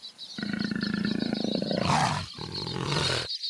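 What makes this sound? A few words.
wild animals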